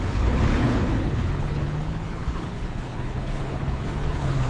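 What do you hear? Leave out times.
Off-road SUV engine running at low speed over a rough dirt trail, its pitch rising and falling a little with the throttle.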